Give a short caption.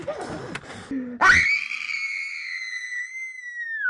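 A person's voice making wavering, moaning vocal sounds.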